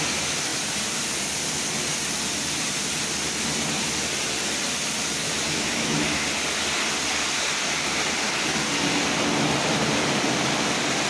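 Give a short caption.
Kärcher pressure washer running steadily, its pump motor humming under the hiss of the water jet spraying soot off the walls.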